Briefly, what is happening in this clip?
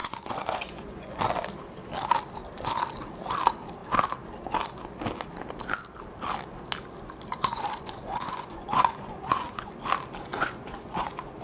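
Crisp crunching of fried, sugar-coated dried chili pepper chips (gochu-twigak) being bitten and chewed.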